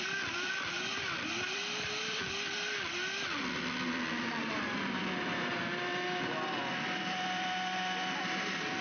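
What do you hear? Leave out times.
A 1,400-watt, two-and-a-quarter-horsepower blender running at full speed, crushing frozen strawberries with skim milk into sorbet.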